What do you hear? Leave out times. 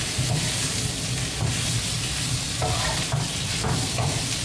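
Zucchini, onion and meat sizzling in oil in a nonstick frying pan, with scattered pops.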